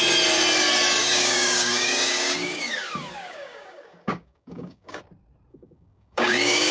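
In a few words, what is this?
miter saw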